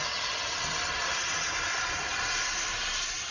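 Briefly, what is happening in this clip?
NSWGR 59 class steam locomotive 5917 letting off steam.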